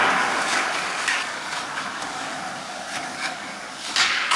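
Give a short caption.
Skateboards on a concrete floor in an echoing underground car park: wheels rolling, tails popping, and boards slapping down and clattering during flatground flip tricks, about a dozen sharp impacts, each ringing on in the reverberation.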